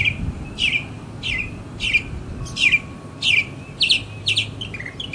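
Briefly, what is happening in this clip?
Songbirds chirping.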